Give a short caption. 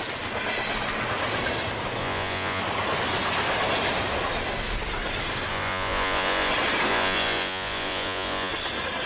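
Freight cars rolling past close by.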